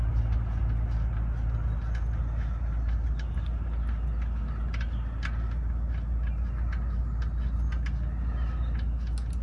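Steady low hum, with scattered faint light clicks as the oil pan drain plug is turned out by hand.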